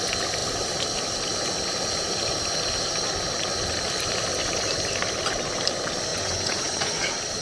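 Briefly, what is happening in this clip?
Plantain fish pies deep-frying in hot oil in an aluminium pan, the oil bubbling and sizzling steadily.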